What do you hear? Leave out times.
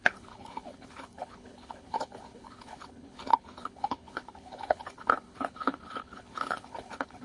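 Close-up crunching and chewing of baked clay pot pieces coated in a creamy paste, many sharp crackles in quick succession throughout, over a faint steady hum.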